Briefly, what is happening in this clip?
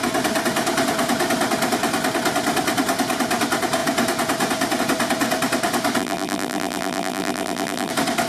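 Advance steam traction engine working under load on a belted dynamometer, its exhaust chuffing in rapid, even beats that hold steady throughout.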